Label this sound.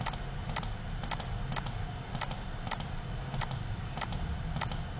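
computer click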